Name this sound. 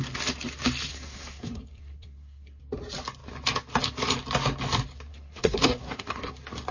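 plastic bag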